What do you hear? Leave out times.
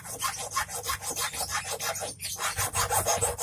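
Small hand file rasping back and forth on the metal wire tip of an eel-fishing hook held in a clamp.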